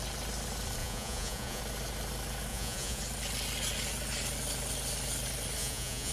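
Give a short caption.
Water hissing from a garden-hose spray gun as it washes down a mountain bike, with a few brief louder hisses, over a steady low engine-like hum.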